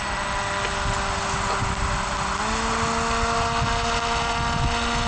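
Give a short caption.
Radio-controlled model airboat's motor and air propeller, fitted with a different prop, running with a steady whine.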